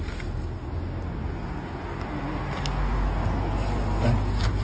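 A steady low rumble like distant traffic, growing louder about halfway through, with a few light clicks and knocks from the camera bag being handled.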